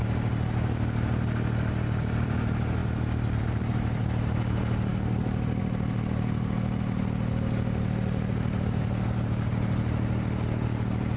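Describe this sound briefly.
A small boat's engine running steadily while underway: an even, low drone that does not change, over the wash of the water.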